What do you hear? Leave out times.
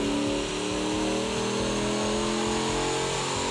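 Holden Caprice sedan's engine pulling under load on a chassis dyno, its pitch climbing steadily as the revs rise. A thin high whine climbs along with it.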